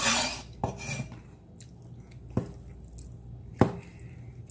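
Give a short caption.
Cleaver chopping deboned cooked chicken on a wooden cutting board: a brief scraping noise.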